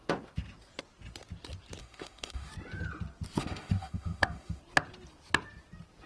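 Kitchen knife knocking on a wooden cutting board as the skin is pared off a green papaya: a string of sharp knocks, the loudest in the second half. A short animal-like call is heard about two and a half seconds in.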